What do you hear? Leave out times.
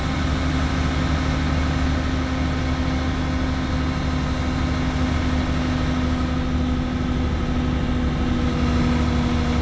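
Cummins M11 straight-six diesel in an ERF truck idling, heard from inside the cab.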